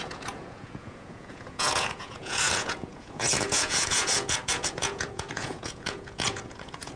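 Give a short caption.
Foam board squares and plastic clips being handled on a tabletop: clips slid onto the squares' edges and squares shifted about.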